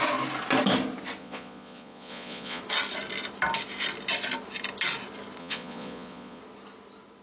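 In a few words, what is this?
cat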